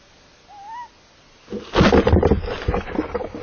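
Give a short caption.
Tawny owl scrabbling into a wooden nest box: a dense run of knocks, thumps and scraping of claws and wings on the wood as it hauls a large bird prey through the entrance hole.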